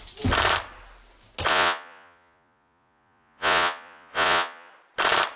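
Automatic gunfire in short bursts, each a rapid rattle of shots: two bursts, a silent gap of about a second, then four more bursts in quick succession.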